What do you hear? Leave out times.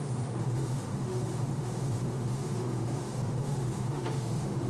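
Steady hum of shop machinery with the hiss of a compressed-air hose blowing over a car's bumper, heard at double speed. A few light clicks.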